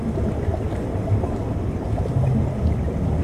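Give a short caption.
Underwater ocean ambience: a steady low rumble and wash of moving seawater, with a few faint clicks.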